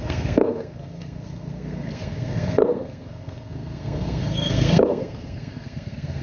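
Polarity test pulses played through a large stacked loudspeaker rig for a phase check: a low rumble swells and ends in a sharp pop, repeating about every two seconds, three times with a fourth at the very end.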